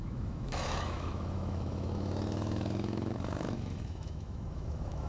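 Motorcycle engines running as bikes ride slowly in a group, with a deep, steady engine note. From about one and a half seconds in, one engine's pitch rises as it revs up, then settles back.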